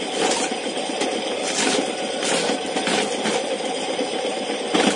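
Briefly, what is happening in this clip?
Old motor-driven disc corn sheller stripping kernels from a hand-held cob. The motor hums steadily under a dense rattle of kernels being knocked off and pattering across the floor.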